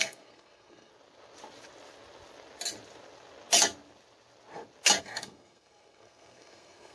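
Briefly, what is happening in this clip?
Metal serving spoon clinking and scraping against a stainless steel pot while stirring chopped kale, in a handful of sharp, irregularly spaced knocks.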